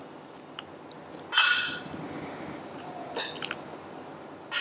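A metal spoon scraping and clinking against a glass bowl three times, the loudest about one and a half seconds in with a brief ring, as a soft mayonnaise-and-rice filling is scooped. Faint wet squishing of the filling being pressed into a hollowed raw tomato runs underneath.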